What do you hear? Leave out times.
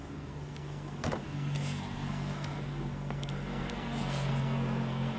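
A siren wailing.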